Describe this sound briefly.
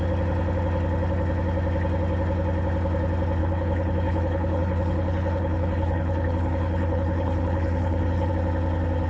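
2014 Ram 1500's 5.7-litre Hemi V8, heard at the exhaust tip, idling steadily just after a cold start at 26 degrees.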